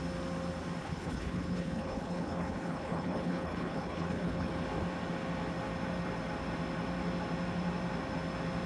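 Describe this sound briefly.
Steady machine hum of a Mitsubishi SC 40CNC gear shaper standing powered up, with a fixed low tone and a higher steady tone.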